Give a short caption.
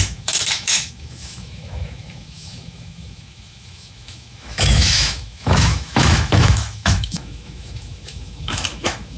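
Hand tools and metal parts knocking and clunking on a workbench as a mixer is taken apart by hand, in two bursts of knocks.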